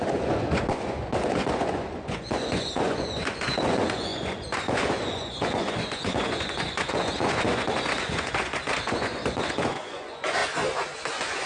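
Firecrackers going off in irregular cracks and pops. A steady high tone sounds behind them from about two and a half seconds in.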